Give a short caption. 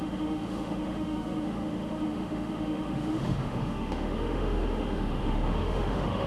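Car engine idling steadily, heard from inside the cabin while stopped.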